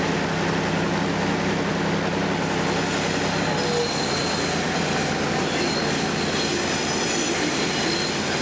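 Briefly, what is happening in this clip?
EMD diesel locomotive running as the train rolls along, engine and rail noise together.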